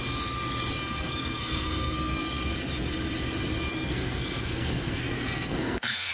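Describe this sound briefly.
Band saw running steadily while cutting a curve in a plywood panel.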